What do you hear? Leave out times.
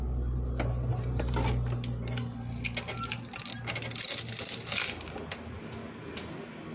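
Manual cup sealer being worked by hand.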